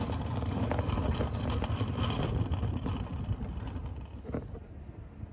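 Metal shopping cart rolling across an asphalt parking lot: wheels rumbling and the wire basket rattling, getting quieter over the last second or two.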